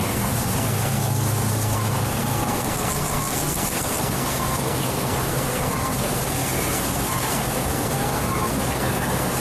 Unnamed Road, Sic, Romania - Resting on the grass on a summer day
Recording made while sitting on the grass in the summer in a small village in Transylvania.